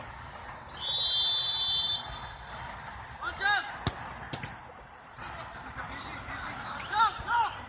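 A referee's whistle blows a single steady high blast of just over a second, starting about a second in. About four seconds in there is a sharp thud as a free kick is struck, and short shouts come just before the kick and again near the end.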